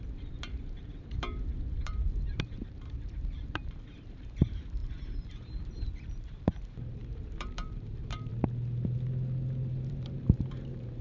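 Toyota FJ Cruiser's 4.0-litre V6 running as the truck rolls slowly across grass. The low engine hum swells for a few seconds past the middle, with scattered sharp clicks and crackles throughout.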